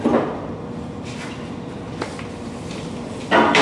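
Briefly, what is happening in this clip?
MIG welder tack-welding a steel sheet-metal box.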